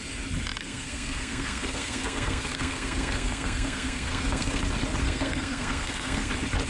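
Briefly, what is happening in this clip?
Mountain bike riding fast down a dirt singletrack, heard from a camera on the bike: a steady rush of wind and tyre noise on the dirt, with many small rattles and knocks as the bike bounces over the trail.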